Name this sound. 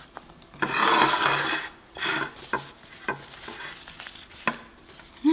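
banana leaf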